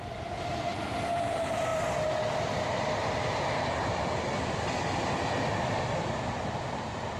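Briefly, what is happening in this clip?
Express train hauled by a WAP-7 electric locomotive passing at speed.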